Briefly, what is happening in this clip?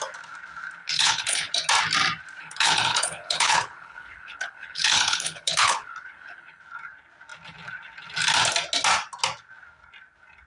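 Small balls rolling around the translucent plastic funnel bowls of a toy marble run and dropping down its tubes into a tray: a dense clatter of clicks over a steady rolling hum.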